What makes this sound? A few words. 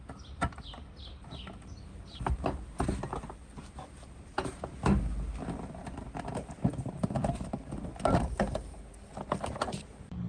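metal case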